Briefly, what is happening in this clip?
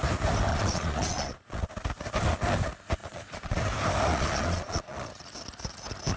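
Ultrasonic dental scaler working on a cat's teeth under its water spray: a thin, high-pitched whine that comes and goes over a steady hiss and low rumble, with a few brief pauses.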